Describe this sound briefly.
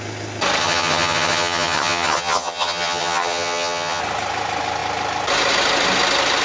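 Hard plastic toys cracking and snapping under a car tyre in four separate bursts of crunching, with the car's engine idling in between. The background hum jumps abruptly several times where clips are cut together.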